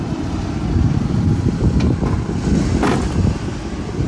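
Low rumble of wind on the microphone and street background noise, with a brief knock about two and a half seconds in.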